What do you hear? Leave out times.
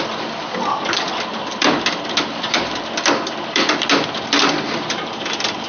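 Hail and rain striking a window and its sill.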